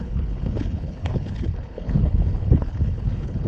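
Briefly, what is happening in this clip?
Mountain bike ridden down a dirt woodland singletrack: tyres rolling over leaves and soil, with wind rumbling on the microphone and scattered clicks and rattles from the bike over bumps.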